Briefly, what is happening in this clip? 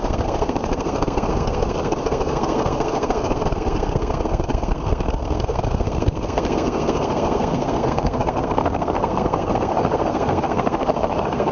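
Helicopter in flight, heard from aboard: loud, steady rotor and engine noise with a faint constant drone.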